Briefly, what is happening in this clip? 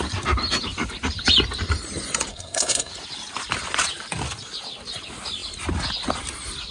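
Wolf panting among a litter of pups, with faint high pup squeaks and soft scuffling on sand.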